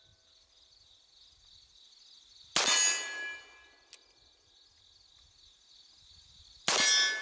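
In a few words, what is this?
revolver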